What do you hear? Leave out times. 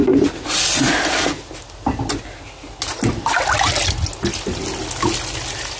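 Water poured and sloshed from a plastic bowl over bark potting mix in a pot standing in a tray of water, splashing and trickling in several separate bursts. This is the soaking of the orchid's bark mix in diluted fish fertilizer.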